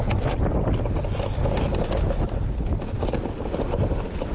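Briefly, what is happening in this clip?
ONYX RCR electric bike riding over a rocky dirt trail: a steady rumble of wind and tyres.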